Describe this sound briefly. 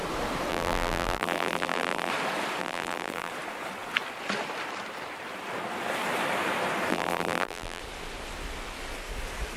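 Sea waves breaking and washing on a rocky, pebbly shore, with wind buffeting the microphone. The surf noise jumps abruptly louder or quieter several times.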